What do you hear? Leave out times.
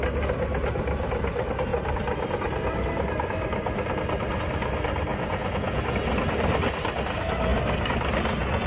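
Heavy diesel earthmoving machinery working.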